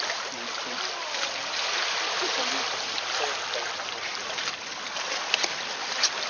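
Water washing and lapping steadily, with a few small sharp splashes in the second half, under faint voices talking.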